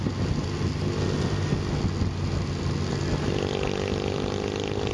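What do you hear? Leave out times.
Motorcycle engine running at road speed.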